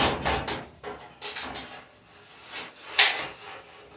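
Hinged metal cooktop of an electric range being lowered back down and handled: a rush of handling noise at the start, a shorter one after a second and a half, then a sharp knock a little over two and a half seconds in as it comes down.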